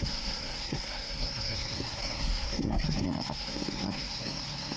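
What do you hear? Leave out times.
Koi sucking and slurping at the water surface as they feed from a hand, with small splashes and sloshing.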